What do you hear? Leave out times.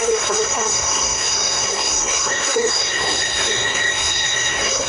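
Train wheels squealing against the rails as a train moves through the station, with several high-pitched squeal tones held over a rolling noise.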